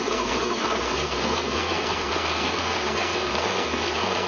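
Cheap countertop blender motor running under a thick load of pineapple and whipped-topping mixture. Its hum rises in pitch near the end as it gets up to speed.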